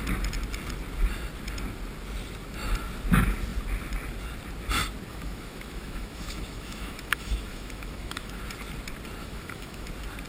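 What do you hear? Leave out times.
Wind buffeting the microphone of a camera worn by a rider, with muffled hoofbeats as the horse moves across turf.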